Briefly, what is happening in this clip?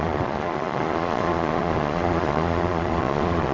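Steady engine drone: a low rumble with several constant hums, and a rushing noise over it, running unchanged.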